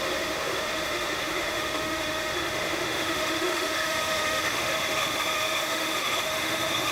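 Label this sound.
bandsaw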